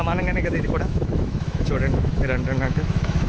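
Steady low rumble of wind and road noise from riding along a road, with a person's voice over it near the start and again about one and a half to two and a half seconds in.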